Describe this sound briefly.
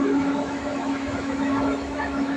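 Running noise of a moving train heard from inside the carriage.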